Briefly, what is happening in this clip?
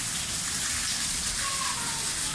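Steady rush of falling water from an indoor waterfall, with a couple of faint short falling notes over it.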